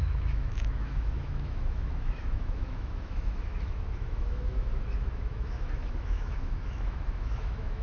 luxembourg, under pont adolphe
Standing under a high valley brigge. The constant sound of the distant traffic above, an ambulance with horn passing by and the sound of big groups of crows that gather in a tree nearby. In the end a big group of crows flying away.
international city scapes - topographic field recordings and social ambiences
18 November